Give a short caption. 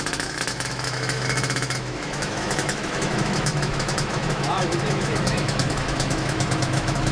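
Yamaha RXZ's single-cylinder two-stroke engine with an open exhaust, running loud and being revved.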